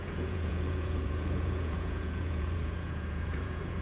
berlin: liberda-/manitiusstraße - the city, the country & me: demolition of a supermarket
excavator with mounted jackhammer demolishes the foundation of a supermarket
the city, the country & me: february 3, 2012
Berlin, Germany, February 2012